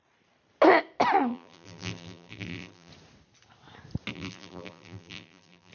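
A woman sick with a fever coughs twice in quick succession about a second in, the first cough the louder. Her heavy blanket then rustles softly as she shifts under it.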